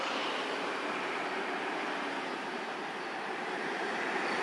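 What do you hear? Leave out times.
A motor vehicle passing by.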